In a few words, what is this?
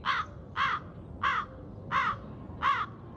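crow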